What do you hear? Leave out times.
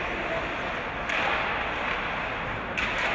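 Hockey play: a series of sharp cracks from sticks and puck.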